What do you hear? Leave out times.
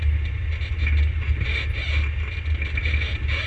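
An ATV engine running steadily with a low hum, with scattered clicks and rattles throughout.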